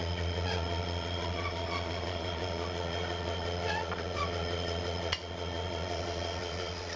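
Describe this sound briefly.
GM-rebuilt Electroputere diesel-electric locomotive running slowly during shunting: a steady deep engine hum under a thin whine that drifts slowly in pitch.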